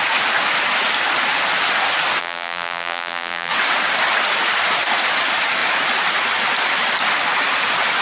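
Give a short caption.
Steady rainfall: an even hiss of rain with a few louder single drops ticking here and there.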